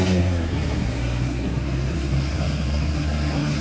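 Diesel engines of two Ghazi tractors running hard under heavy load in a tug-of-war pull, a steady low drone with slight shifts in pitch. A man's voice trails off at the start.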